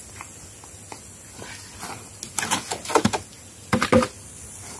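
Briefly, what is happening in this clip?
Scattered wooden knocks and clicks from a branch being handled against a freshly milled log and slab, with footsteps on dry ground.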